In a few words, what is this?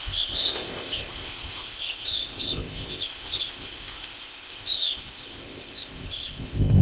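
thunder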